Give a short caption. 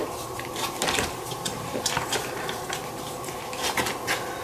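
Hex screwdriver turning a screw out of the rear shock mount of an RC buggy: faint, scattered small clicks and scrapes over a low steady hum.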